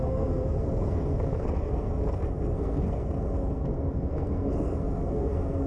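Wind buffeting an action camera's microphone while riding a bicycle path, a loud steady rumble with a steady hum running underneath.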